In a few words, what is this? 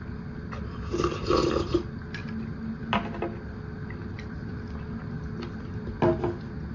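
pouring liquid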